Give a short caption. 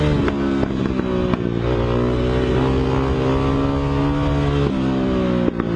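Dirt bike engine running at speed.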